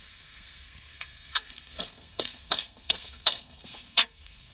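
A metal spatula scraping and clanking against a steel wok while stirring a frying spice paste. There are about eight sharp clanks, a few of which leave the wok ringing briefly, over a low sizzle.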